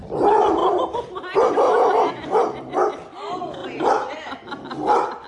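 A dog barking loudly and repeatedly in quick runs of barks, at a person crawling toward it in a dog mask.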